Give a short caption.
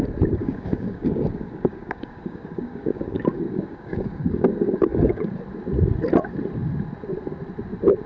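Muffled underwater water noise heard through a submerged camera: low irregular sloshing and gurgling, with scattered short clicks and knocks.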